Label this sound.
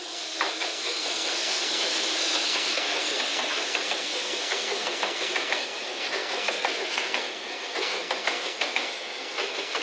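freight train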